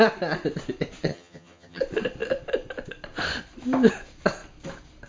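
Scattered knocks and shuffles as a small wooden stool is shifted and stood on over a wooden floor, under brief indistinct talk.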